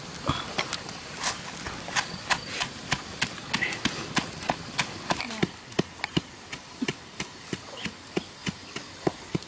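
Chopping on wood: a steady run of sharp strikes, about three a second, heavier through the first half and lighter later on.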